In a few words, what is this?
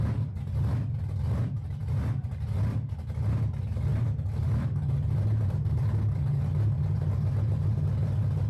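monster truck engine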